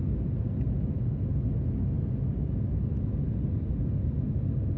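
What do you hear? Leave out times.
Cabin noise of an Embraer E175 during takeoff and initial climb. Its GE CF34-8E turbofans at high thrust give a steady, deep rumble with a faint steady tone above it, heard from inside the cabin beside the wing.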